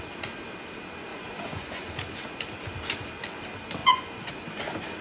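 A plush dog toy squeaks once, briefly, about four seconds in, as a beagle bites down on it. Around it there are faint scattered ticks and rustles from the dog moving and mouthing the toy on a hardwood floor.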